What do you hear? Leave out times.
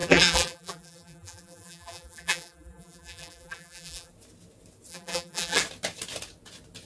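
A deck of cards being handled and shuffled.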